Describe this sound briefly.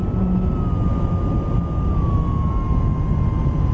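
Brushless electric motor and propeller of an E-flite Apprentice S 15e RC trainer plane whining in flight, with heavy wind rush over the microphone. The whine holds low.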